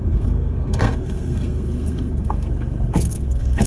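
Car cabin noise at low speed: a steady low engine and road rumble, with a sharp click about a second in and two more near the end.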